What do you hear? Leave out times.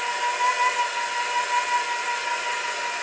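Metal lathe turning down a steel wrench nut to cut away its old knurling: a steady ringing whine over the hiss of the cut.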